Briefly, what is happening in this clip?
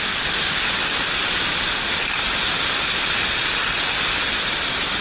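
Whitewater on the Upper Salt River rushing and splashing around a raft.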